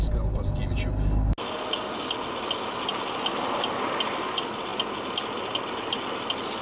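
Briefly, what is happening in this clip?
Dashcam audio from inside a moving car.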